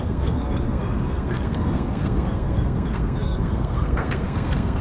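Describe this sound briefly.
Sailboat cabin ambience: a steady low rumble with scattered faint clicks and brief faint creaks from the boat's fittings.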